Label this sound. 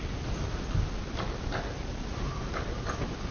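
footsteps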